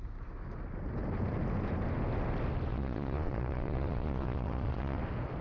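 Wind buffeting the microphone: a loud, low rumbling rush that builds about a second in and eases near the end.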